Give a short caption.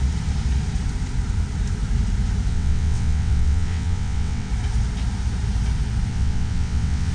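Road traffic passing with a steady low rumble.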